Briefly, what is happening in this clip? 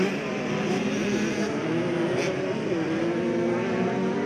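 Several dirt bike engines running at once during a race, their pitches rising and falling as the riders work the throttles.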